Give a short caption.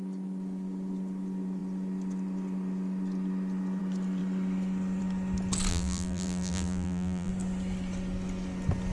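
Yamaha 25 hp two-stroke outboard motor running steadily, an even hum.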